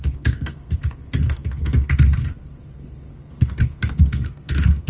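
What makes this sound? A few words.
keyboard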